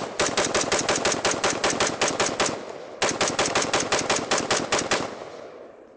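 Huldra MK IV AR-15 rifle fired semi-automatically as fast as the trigger can be pulled, about six shots a second, in two strings with a short pause just under two and a half seconds in; the shots stop about five seconds in and their echo dies away. Firing brass-cased ammunition, the rifle feeds and cycles every round without a stoppage.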